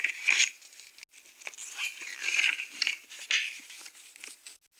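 Glossy paper pages of a CD booklet being flipped through by hand and rustling, with two sharp snaps of a page, about half a second in and about three and a half seconds in.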